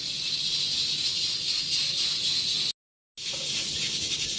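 A steady high hiss at an even level, broken by a short moment of silence about two and a half seconds in.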